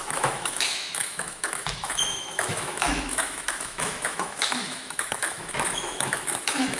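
Table tennis multiball drill: a quick run of sharp ball clicks as the coach feeds balls off his bat, they bounce on the table and the player returns them with backhand chop, several strikes a second.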